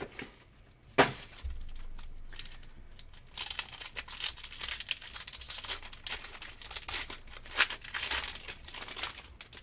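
A sharp knock about a second in, then plastic and foil wrapping crinkling and tearing as a foil-wrapped trading card pack is handled and torn open.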